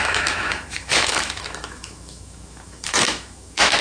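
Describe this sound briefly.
Clear plastic zip-top bag crinkling as it is handled.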